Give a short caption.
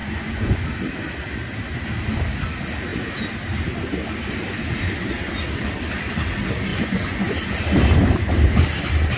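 Freight train cars rolling past on steel rails: a steady rumble and wheel clatter, with a faint thin wheel squeal throughout.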